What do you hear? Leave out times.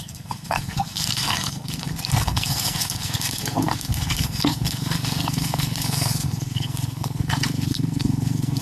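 Hands groping in shallow muddy water.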